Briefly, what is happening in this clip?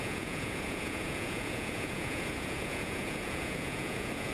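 Helicopter in flight heard from on board: a loud, steady, unbroken rush of rotor and engine noise mixed with wind.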